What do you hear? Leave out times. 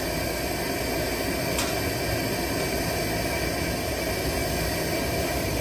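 Burner of a vintage 1940s Preway P4521 camp stove running under a pot of water, giving a steady hiss.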